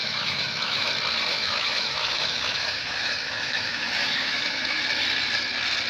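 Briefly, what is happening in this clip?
Hand-cranked forge blower being turned steadily: a continuous whirring of its gears with rapid fine clicking and rushing air, fanning a small charcoal fire that heats the clamped joint of two bandsaw blades.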